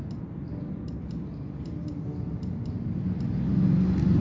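Chopped onions frying in oil in a kadhai, with irregular small crackles and pops. Under them runs a low rumble that grows louder near the end.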